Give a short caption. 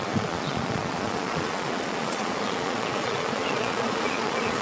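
Honeybee colony buzzing in a steady hum over the open hive.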